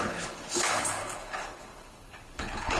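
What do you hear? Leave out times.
Wooden apartment door being opened and handled, in a run of sharp knocks and clunks.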